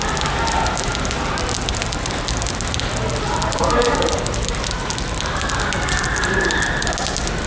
Woodward Ave, Ridgewood, NY, USA - Water dripping from the M train platform
Sounds of water dripping on the road from the elevated M train station (Forest Ave).
In a twisted turn of events, a car parks under the stream of water, changing the sound of the dripping water.